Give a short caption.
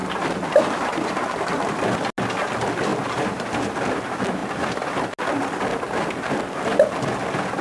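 Rock crusher at work in an underground mine: a steady, noisy rattle of rock being broken, with three short, sharp pings standing out above it.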